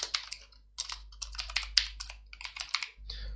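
Computer keyboard typing: quick runs of key clicks in short bursts with brief pauses between them.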